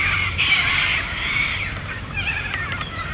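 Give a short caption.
A dense chorus of many birds giving harsh, chattering calls over one another without a break, with a faint steady low hum underneath.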